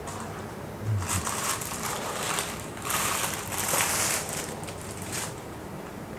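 Clear plastic wrapping crinkling and rustling as it is pulled off a small electric coffee grinder by hand, in several bursts, loudest in the middle.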